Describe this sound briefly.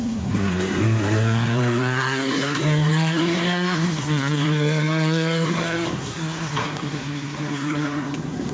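Small front-wheel-drive rally cars, Peugeot 106s among them, driven hard past the camera: engines revving high, pitch climbing and dropping again and again through gear changes and lifts, over steady tyre noise.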